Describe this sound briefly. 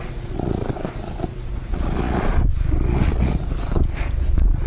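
Domestic cat purring close up.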